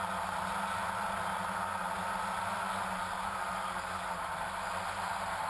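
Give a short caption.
Quadcopter drone's motors and propellers, recorded from on board: a loud, steady whine whose pitch wavers slightly.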